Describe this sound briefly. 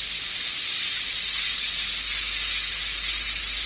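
Whitewater rapids rushing and splashing around a kayak, a steady loud hiss of turbulent river water.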